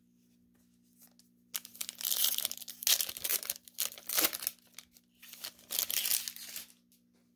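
A foil trading-card pack wrapper being torn open and crinkled by hand: a run of loud crackling bursts starting about one and a half seconds in and stopping about a second before the end.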